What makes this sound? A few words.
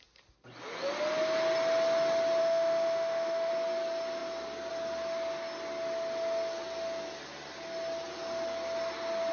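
vacuum cleaner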